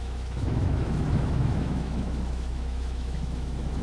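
Steady rain with a low rumble of thunder that swells about half a second in, then eases.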